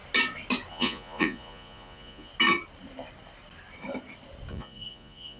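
Kitchenware clinking and knocking: five sharp knocks in quick succession over about a second and a half, then one more nearly two and a half seconds in. Later a faint, high, pulsing chirp like a cricket's starts up.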